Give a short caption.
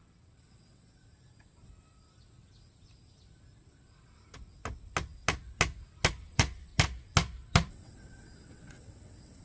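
Hammer driving nails into wooden slats.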